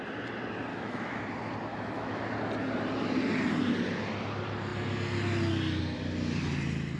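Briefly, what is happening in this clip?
Cars passing on a highway.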